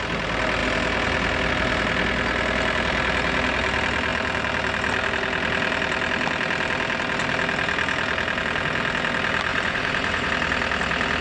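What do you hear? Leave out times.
Micropile drill rig's engine power pack running steadily at a constant pace.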